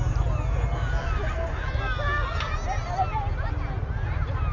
Le Touquet-Paris-Plage, France - Le Touquet - Plage
Le Touquet
Ambiance de plage un dimanche d'hiver ensoleillé
France métropolitaine, France, 17 February 2019